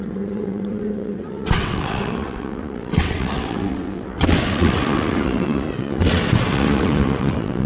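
Aerial firework shells bursting overhead: five sharp bangs about a second and a half apart, each followed by a rolling echo.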